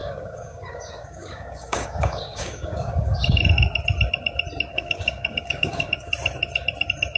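Jinbei MSN 800 studio flash beeping rapidly as its power dial is turned, short high beeps about six a second from a little after two and a half seconds in. Before that, a few soft knocks of hands on the unit.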